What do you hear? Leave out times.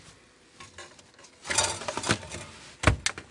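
Kitchen cabinet door and dishes: a series of knocks and clatters as a plate is taken from an overhead cupboard and the door shut.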